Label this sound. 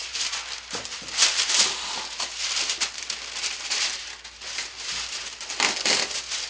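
wax paper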